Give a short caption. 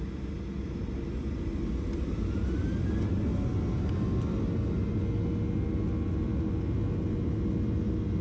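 Boeing 737 jet engines spooling up to takeoff thrust, heard from inside the cabin over the wing.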